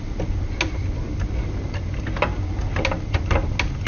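Scattered sharp plastic clicks and ticks, about half a dozen and more of them in the second half, from a hand working the laser pickup mechanism of a Sony CDP-611 CD player to check that the laser sled is not stuck.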